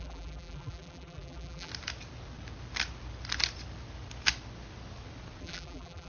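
Stickerless 3x3 speed cube being turned by hand: short plastic clicks of its layers snapping round, a handful of them starting about one and a half seconds in.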